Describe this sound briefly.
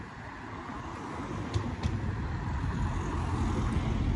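A car driving past on the street.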